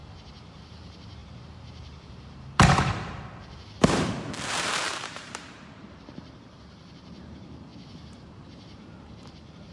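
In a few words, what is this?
fireworks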